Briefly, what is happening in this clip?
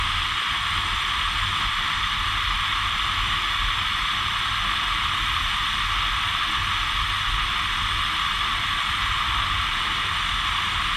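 Steady, even hiss of a small hand-held soldering torch's gas flame held on a wire splice to heat the wire.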